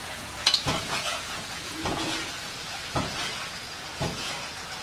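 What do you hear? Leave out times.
Duck pieces sizzling as they fry in oil in a steel wok.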